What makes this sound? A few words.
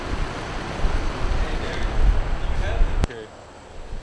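wind noise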